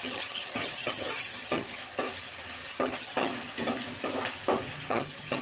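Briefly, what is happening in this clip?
Sliced onion, tomato and green chilli sizzling in hot oil in a kadhai while being stirred, the utensil knocking and scraping on the pan in quick irregular clicks.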